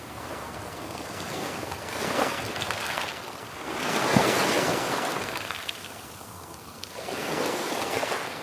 La Rochelle, France - Galets de lHoumeau
Gros plan Plage de Galets L'Houmeau
Sac & ressac
couple ORTF DPA 4022 + Rycotte + AETA
L'Houmeau, France, 6 June 2015